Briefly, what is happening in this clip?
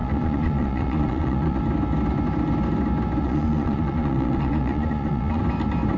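Macintosh SE booting from its internal hard disk: the drive chatters with rapid seek ticks over the steady hum and whine of the fan and spinning drive.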